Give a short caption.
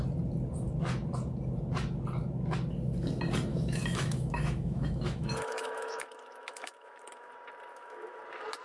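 Eating sounds: wet chewing and chopsticks clicking against a plate and bowl, many short clicks over a steady low hum.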